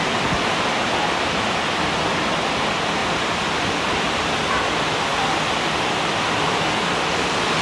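Steady rush of falling water from a large artificial waterfall.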